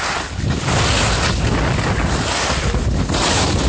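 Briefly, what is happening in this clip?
Wind buffeting the microphone of a camera carried by a skier going downhill at speed, a loud, uneven rushing that swells and dips briefly a few times.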